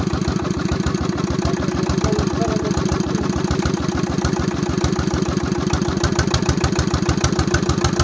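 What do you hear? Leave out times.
16 HP Peter diesel engine running steadily in an even, rapid beat of firing pulses, belted to a water pump.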